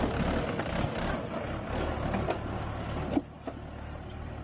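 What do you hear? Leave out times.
Mahindra 575 tractor's diesel engine running as it pulls a trolley loaded with stones along a dirt track, getting louder as it comes close and passes.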